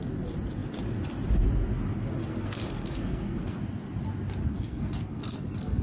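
Close-up chewing and crunching of crispy fried shrimp, with scattered sharp crunches over a low mouth rumble. A single low thump about a second in.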